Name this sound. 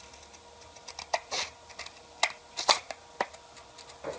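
scissors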